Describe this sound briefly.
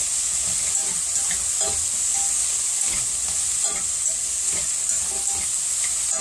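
Beef with radish, onion, shiitake mushrooms and dried squash being stir-fried: a steady high sizzle, with frequent irregular clicks and scrapes of the stirring utensil against the pot.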